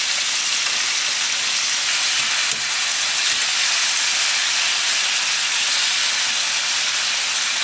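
Boneless chicken thighs frying in oil in a pan with whole garlic cloves and green onion, a steady even sizzle. There is one brief click about two and a half seconds in.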